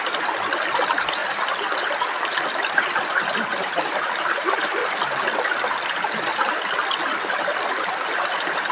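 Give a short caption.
Shallow stream running over rocks, a steady rushing and trickling, with a few small clicks scattered through it.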